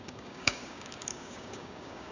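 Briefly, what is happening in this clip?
Scattered sharp metallic clicks and clinks of an E10 Torx socket and ratchet working the EGR valve's mounting screws.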